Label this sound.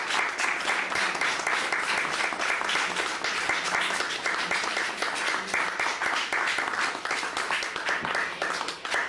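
applause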